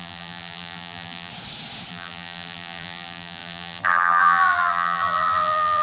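Coyotes howling, several overlapping long howls that set in abruptly about three and a half seconds in, fall slightly in pitch and fade over a couple of seconds.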